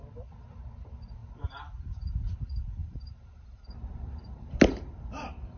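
A single sharp pop a little over four and a half seconds in: a pitched baseball smacking into the catcher's mitt, with a smaller knock just after. Faint distant voices come and go beneath it.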